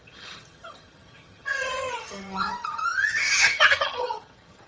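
A toddler vocalizing in two bursts, babbling and laughing: a falling, wavering cry, then a louder squeal that rises in pitch about three seconds in.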